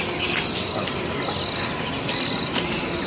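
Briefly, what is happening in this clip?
Insects droning steadily with a thin, high-pitched buzz, with a few faint scattered clicks.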